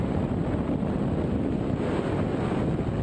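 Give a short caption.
Wind rushing over the microphone of a camera mounted on a hang glider in flight: a loud, steady roar of airflow buffeting the mic.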